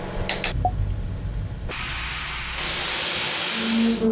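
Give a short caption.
Short bursts of wrench and ratchet clicking and metal clatter as steel workholding vises are bolted down and tightened.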